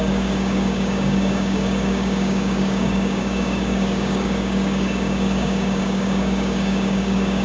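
Steady low hum with an even hiss underneath, unchanging throughout, with no distinct events.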